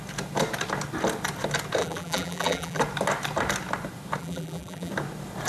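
Irregular metallic clicks and clinks of a hex key and steel bolts as armrest bolts are started and turned by hand, thinning out near the end, over a steady low hum.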